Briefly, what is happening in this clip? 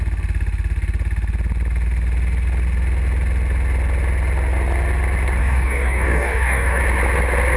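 Go-kart engine heard from on board the kart.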